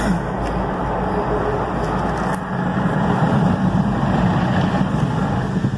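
Automatic car wash heard from inside the car's cabin: water spraying onto the windshield and body over a steady machinery hum, which grows a little louder about three seconds in.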